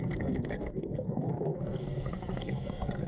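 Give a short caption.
Scuba diver's breathing heard underwater.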